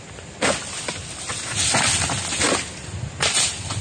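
About four brief rasping, scraping strokes, the loudest about two seconds in: an egrek pole sickle cutting through oil palm frond bases during pruning.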